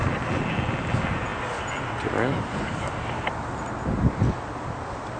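A distant CSX SD40 diesel locomotive runs as it approaches, making a steady low drone under wind noise on the microphone. Brief faint voices come about two and four seconds in.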